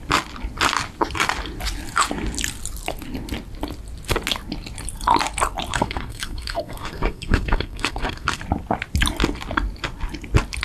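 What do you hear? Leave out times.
Close-miked eating of mint chocolate ice cream with chocolate pieces: many sharp, irregular crunches and bites with wet chewing in between.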